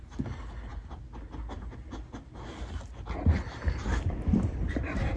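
Boxer dog panting faintly: barely audible at first, growing a little stronger from a little past halfway.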